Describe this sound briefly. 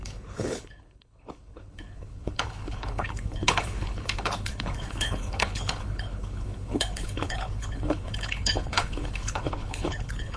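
Metal spoons clinking and scraping against a bowl and a plate while scooping jelly and milk soup: many short sharp clicks.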